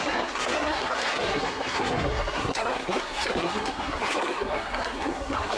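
River water sloshing and splashing around the legs of someone wading through the shallows, with a splash on each stride, a little more than one a second.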